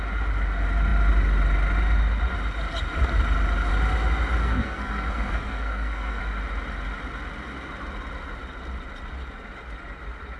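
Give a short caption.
Go-kart engine running at speed, its pitch rising and falling with the throttle, with wind rumbling over the onboard camera's microphone.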